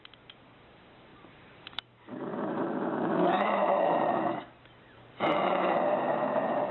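Grey kangaroo growling twice, two long growls of about two seconds each after a quiet start: the growl a kangaroo gives when disturbed or threatened.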